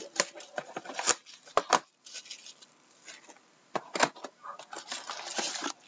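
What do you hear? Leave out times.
Clear plastic shrink wrap crinkling and tearing as it is pulled off a trading-card box and crumpled by hand, in irregular bursts with sharp clicks.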